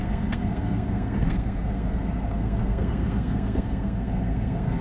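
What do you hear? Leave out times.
A car running steadily, a low, even engine hum, with a few light clicks scattered through it.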